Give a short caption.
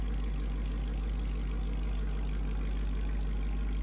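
Supercharged 6.2-litre HEMI V8 of a Dodge Charger Hellcat idling steadily through a freshly installed Corsa Extreme catback exhaust, a deep even rumble, while the new exhaust is checked for leaks.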